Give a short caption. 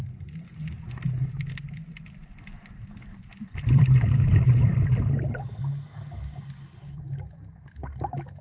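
A scuba diver breathing through a regulator underwater.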